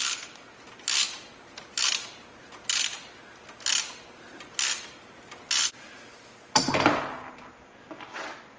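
Hand ratchet tightening a crash-bar mounting bolt: a short burst of ratchet clicks on each swing, about once a second, seven times over. About six and a half seconds in comes a louder rustle and bump.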